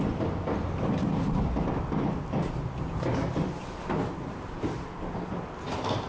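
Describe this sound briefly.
Tram running on its rails, its low rumble dying away as it slows.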